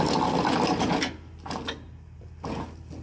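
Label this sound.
power tool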